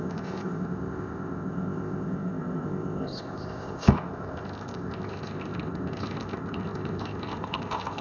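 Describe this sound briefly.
Keurig single-serve coffee maker running its brew cycle on a hot cocoa pod: a steady pump hum with hot liquid streaming into the mug.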